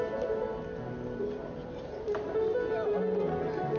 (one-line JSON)
{"title": "Antwerpen, Belgique - The Meir street ambiance, piano player", "date": "2018-08-04 13:00:00", "description": "Into the commercial street called Meir, on a colorful saturday afternoon, people walking quietly. A piano player, called Toby Jacobs. He's speaking to people while playing !", "latitude": "51.22", "longitude": "4.41", "altitude": "10", "timezone": "GMT+1"}